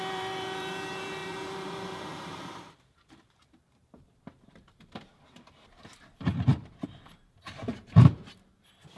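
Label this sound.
router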